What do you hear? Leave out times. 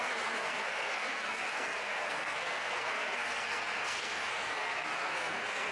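Steady applause, many hands clapping at once.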